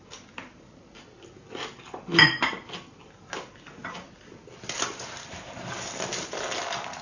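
Close-miked eating: biting into and chewing a soft rice-paper spring roll with fresh herbs and steamed fish, with scattered wet mouth clicks and a short ringing clink of tableware about two and a half seconds in. From about four and a half seconds in, a dense crinkly rustle as fresh herbs are pulled from a foil-lined basket.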